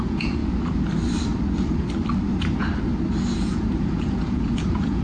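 Soft, faint eating sounds: chewing and mouth smacks, with a few small clicks as meat is pulled off a chicken wing bone by hand, over a steady low background hum.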